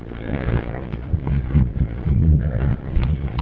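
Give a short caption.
Wind buffeting an action camera's microphone while a bicycle rides over a rough dirt and gravel track, with tyre noise and frequent bumps and rattles.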